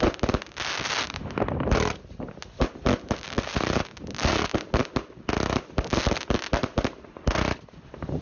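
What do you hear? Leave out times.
Multi-shot consumer firework batteries firing.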